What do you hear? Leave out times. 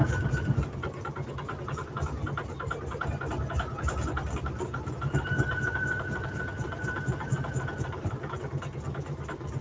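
PFAFF computerized embroidery machine stitching out a design: a fast, even needle rattle.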